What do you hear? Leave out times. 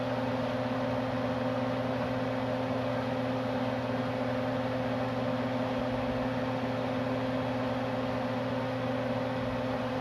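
Kitchen range hood exhaust fan running, a constant motor hum over a steady rush of air.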